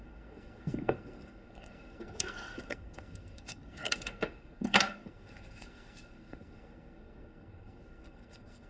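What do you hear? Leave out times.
Speedway SW-1341VS compound-feed, cylinder-bed industrial sewing machine stitching through Naugahyde.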